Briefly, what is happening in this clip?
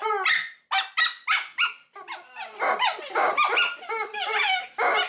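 Small dog barking and yipping excitedly in a near-unbroken run with brief pauses, mixed with squawks from a rubber chicken toy as he bites and squeezes it.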